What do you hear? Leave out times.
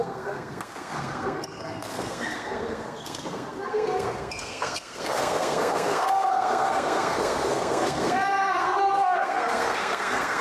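Badminton rally on an indoor court: sharp clicks of rackets striking the shuttlecock and squeaks of shoes on the hall floor, over steady crowd chatter in a reverberant hall.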